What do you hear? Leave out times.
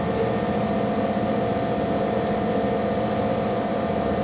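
A steady machine hum with a held tone runs throughout.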